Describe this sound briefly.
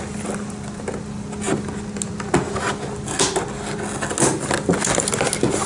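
Scissors snipping and scraping at the sealed plastic packaging of a cardboard box, with the box being handled.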